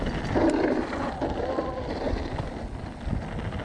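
Mountain bike rolling over a rough dirt and cobbled path: steady tyre noise with constant rattling of the bike over the bumps. A brief shout-like pitched sound is heard about half a second in.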